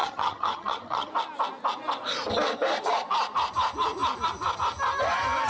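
A man's long, exaggerated laugh into a stage microphone: an even run of 'ha' beats, about five a second, ending near the end in a falling, drawn-out cry.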